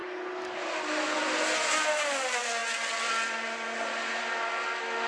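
600cc supersport racing motorcycle passing at racing speed, its high-revving engine note dropping in pitch as it goes by about two to three seconds in, then running on at a steady lower pitch as it moves away.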